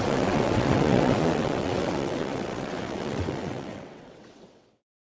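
Wind buffeting the microphone over heavy seas washing and breaking around a frigate's bow in rough weather: a steady rush of noise that fades out over the last second or so.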